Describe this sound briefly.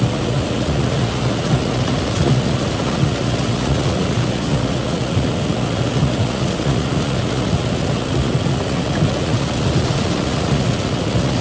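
Heavy rain falling on a car's roof and windshield, heard from inside the car: a dense, steady patter with many small louder drop hits.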